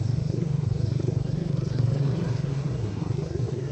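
A small engine running steadily at idle, easing off a little about three seconds in.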